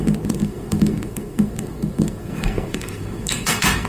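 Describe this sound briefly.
Eating sounds.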